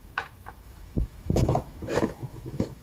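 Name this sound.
plastic container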